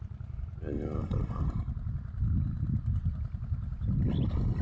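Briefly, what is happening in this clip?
Wind buffeting a phone microphone, a steady low rumble.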